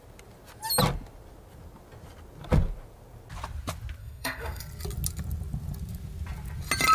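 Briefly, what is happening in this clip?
Scattered knocks and clinks of wood and metal as firewood is handled at a small steel wood stove.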